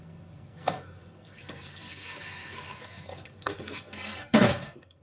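A metal ladle stirring dal in an iron kadhai: the liquid sloshes and pours as the ladle scoops and empties. Near the end come several loud clanks of the ladle against the pan.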